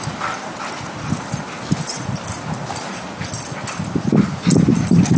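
A Bernese mountain dog and a smaller dog playing rough in snow: scuffling paws and dog noises. It is fairly quiet at first, then loud irregular bursts come in during the last second and a half.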